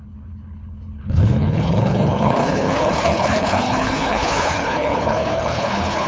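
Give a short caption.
Audi S5 4.2 V8 with a Capristo exhaust idling with a low rumble.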